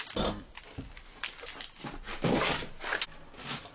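Knocks and thuds of objects being moved and handled around a workbench, with a sharp knock about a third of a second in and a louder thud with a short rattle about two and a half seconds in.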